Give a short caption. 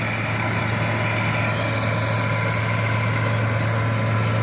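John Deere 630 combine harvester running steadily under load while cutting and threshing grain, its 95 hp Perkins diesel engine giving a strong steady low drone, with a few thin steady higher tones and machinery noise over it.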